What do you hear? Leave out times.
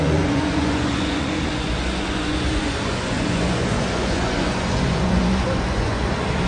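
Road traffic.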